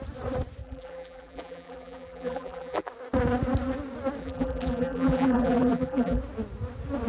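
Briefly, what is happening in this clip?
A mass of Italian honey bees buzzing steadily around an opened hive.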